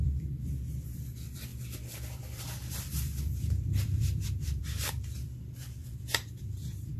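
Paper towel crinkling and rustling in short crackles as it is handled and pressed over a plastic stencil, with a few sharper crackles in the middle. A low steady hum runs underneath.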